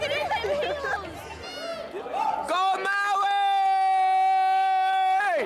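Crowd voices and shouts, then one long high vocal note held steady for about three seconds before it slides down and stops.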